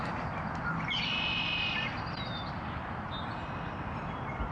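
A small songbird singing a bright, high trill about a second in, followed by a few thin chirps, over a steady outdoor hiss.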